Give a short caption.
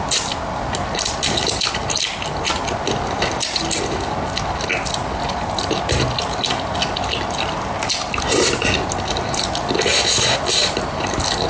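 Close-up eating sounds of a person chewing spicy braised fish.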